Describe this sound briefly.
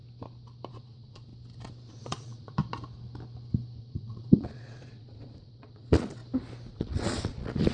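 Plastic vacuum-cleaner parts being handled by hand: irregular clicks, knocks and rattles of plastic bins and housings being picked up and set down.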